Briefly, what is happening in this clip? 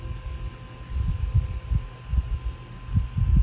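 Irregular low thumps and knocks of hands working beaded wire with small jewellery pliers on a table.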